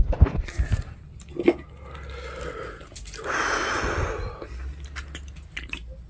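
A few loud knocks and bumps in the first second, like a camera being picked up and moved, a single knock a moment later, and then a rushing hiss lasting about a second near the middle.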